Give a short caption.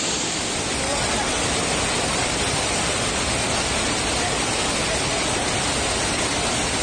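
Waterfall cascading over rocks.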